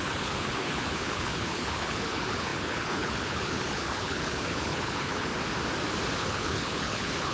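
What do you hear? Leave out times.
River water pouring over a long concrete dam spillway and rushing over the rocks below: a steady, unbroken rush of falling water.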